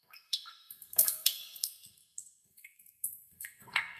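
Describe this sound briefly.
Water drops falling one at a time into a pool in a cave, each a sharp plink, some with a short ringing pitch and echo.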